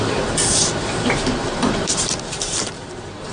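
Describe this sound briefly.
Sheet of drawing paper sliding and rustling on a desk as it is turned.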